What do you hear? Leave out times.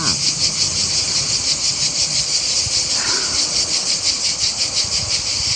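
Male cicadas singing in the treetops: a loud, dense, high buzzing chorus that pulses rapidly and holds steady.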